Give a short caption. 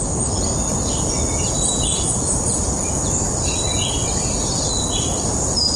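Rural field ambience: insects keep up a steady high-pitched drone while birds give frequent short chirps and whistles, over a low steady rumble.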